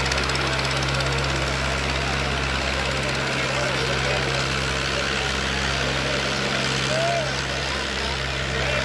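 Two diesel tractors, a Swaraj 855 and a New Holland 3630, hitched back-to-back and running flat out under full load in a tug-of-war, making a steady, unchanging low engine drone. Voices from the crowd are heard faintly over it.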